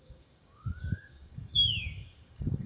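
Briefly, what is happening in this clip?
Wild birds calling outdoors: a short chirp, a brief rising note.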